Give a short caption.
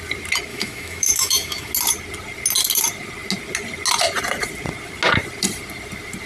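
Scattered light clicks, taps and short scrapes against a metal pizza pan as pizza sauce is spread over the dough.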